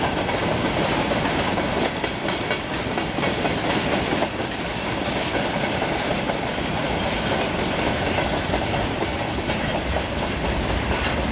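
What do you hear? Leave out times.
Freight train wagons rolling past close by: a steady, loud rumble of steel wheels on rail, with repeated clatter as the wheels cross the rail joints.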